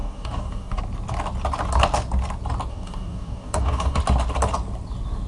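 Typing on a computer keyboard: two quick runs of key clicks, one near the middle and one about a second later, over a steady low hum.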